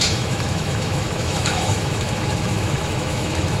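Chicken liver adobo simmering in its soy sauce braise in a frying pan: a steady, even bubbling sizzle. A short utensil knock sounds right at the start.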